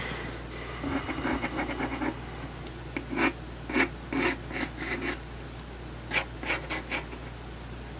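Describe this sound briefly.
Pencil scratching on paper while sketching: clusters of quick short strokes with pauses between them.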